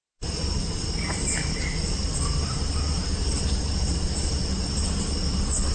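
Silence for about half a second, then steady background noise of insects chirping over a low hum, with a few brief higher chirps scattered through it.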